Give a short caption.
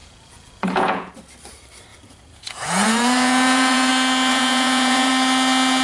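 Electric orbital sander sanding a filled patch in a wooden board.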